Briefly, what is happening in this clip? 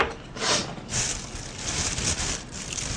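Table sounds of eating.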